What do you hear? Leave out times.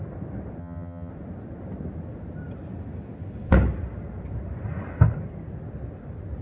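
Aerial fireworks shells bursting at a distance: about ten sharp booms at uneven intervals, several in quick pairs, each trailing off in an echo across the lake over a steady low background rumble.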